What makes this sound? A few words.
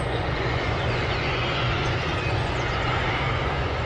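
jet engine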